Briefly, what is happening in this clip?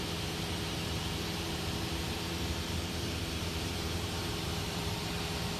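Single-engine Cessna's piston engine and propeller running steadily in flight, heard inside the cabin as a constant drone.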